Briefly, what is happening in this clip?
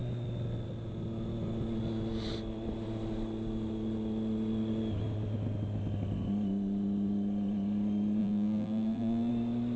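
Triumph Street Triple 675R's inline three-cylinder engine through an Akrapovic exhaust, riding on the road.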